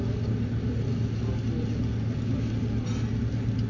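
Steady low hum at a takoyaki griddle table, with faint sizzling of batter cooking in the hot iron pan and a brief scratchy sound about three seconds in as picks work the balls.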